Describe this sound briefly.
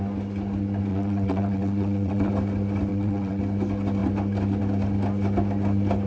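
Hoover Nextra front-loading washing machine's drum motor turning a load of wet towels.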